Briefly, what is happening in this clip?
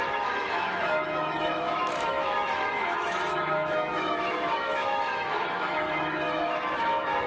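Bristol Cathedral's ring of church bells pealing in change ringing, a continuous run of overlapping strikes falling down the scale again and again.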